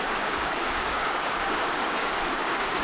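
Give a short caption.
A fast-running brook rushing over rocks, a steady wash of water noise.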